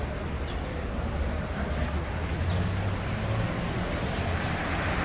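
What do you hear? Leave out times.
Outdoor ambience: a steady low rumble with a few faint, brief bird chirps now and then.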